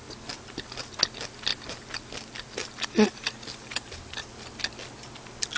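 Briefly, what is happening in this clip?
Soft eating sounds from someone eating udon: chewing and mouth noises with many small clicks, and chopsticks and a ladle tapping against the bowl and pot.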